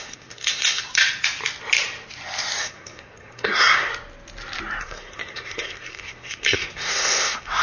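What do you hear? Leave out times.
Close-up eating of pani puri: crisp, hollow fried puri shells crunching and being chewed, in irregular bursts with short pauses between mouthfuls.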